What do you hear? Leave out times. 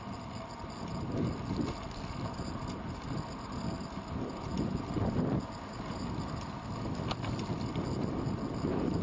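Wind buffeting the microphone of a bike-mounted GoPro Hero 2 as the bicycle rides along, with rumbling road noise that swells and eases.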